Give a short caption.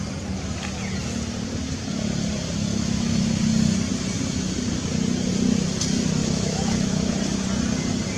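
Steady outdoor background noise like passing traffic.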